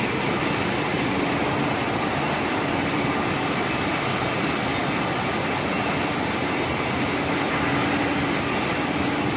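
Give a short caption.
Cable-making production line machinery running: a steady, even mechanical noise with a few faint hums.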